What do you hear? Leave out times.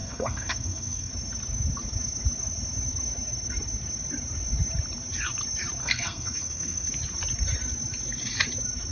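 Yorkshire terrier chewing pieces of apple: scattered wet crunches and mouth clicks over a steady high-pitched hiss.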